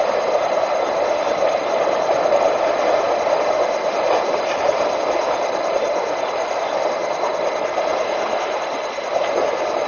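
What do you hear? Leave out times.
Night ambience at a river: a steady rushing noise, with a fast, high, evenly pulsing insect trill running over it.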